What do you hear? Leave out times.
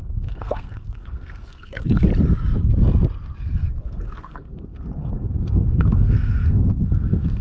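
Choppy bay water sloshing around a wading angler close to the microphone.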